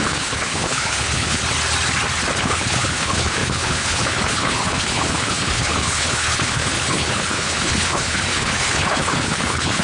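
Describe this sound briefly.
Thai longtail boat under way on a canal: its engine running steadily, with water along the hull and wind noise on the microphone.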